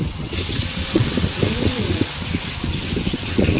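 Sliced meat sizzling in melted butter on a hot brass mookata grill pan, a steady hiss that grows louder about half a second in, with faint background voices and clatter underneath.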